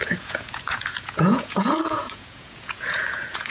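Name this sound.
gift wrapping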